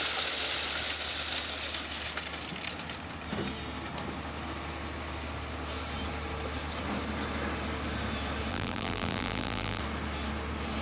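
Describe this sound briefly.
Crawler excavator's diesel engine running steadily under hydraulic work.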